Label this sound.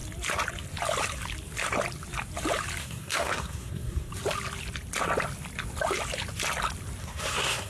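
water splashing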